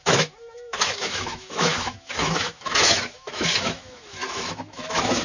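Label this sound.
scraping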